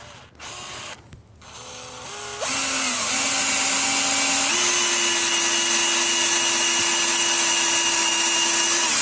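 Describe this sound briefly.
Cordless drill boring a hole into a wooden frame. After a couple of short starts, the motor runs steadily and shifts pitch a few times as the pressure changes.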